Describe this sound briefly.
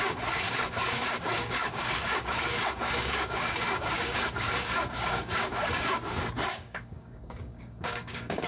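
Handsaw cutting a rough tree-branch table leg to length in quick, steady back-and-forth strokes.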